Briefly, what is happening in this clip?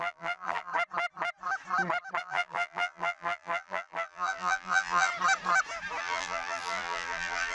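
Snow geese calling.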